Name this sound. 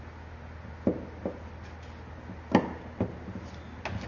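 screwdriver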